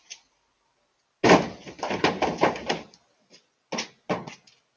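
A deer crashing into a 2007 Chevy Silverado pickup: a sudden loud thud about one and a half seconds in, then a rapid run of knocks and clatter, and two more sharp knocks near the end.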